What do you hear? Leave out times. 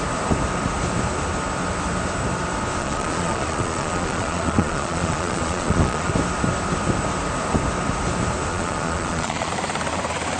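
Helicopter noise in cut-together stretches.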